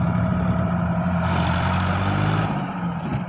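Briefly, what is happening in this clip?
Sonalika DI 35 tractor's diesel engine running steadily while working with the mud loader.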